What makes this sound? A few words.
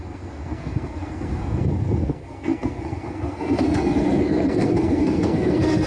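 electric train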